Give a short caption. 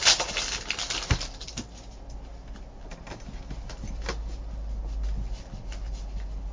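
Hands sorting and flipping through a stack of trading cards, with quick rustles and snaps of card stock.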